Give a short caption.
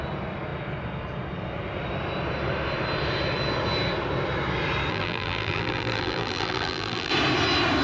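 Twin-engine Amazon Prime Air freighter jet on final approach passing low overhead.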